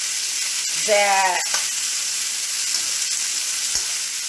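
Beef browning in olive oil in a frying pan, sizzling steadily, with a few faint ticks.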